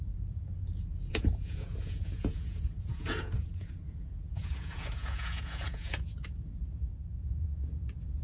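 Paper stickers being peeled from a sticker book sheet and handled: two stretches of dry paper rustling, with a sharp tap about a second in and a smaller one near the end, over a low steady hum.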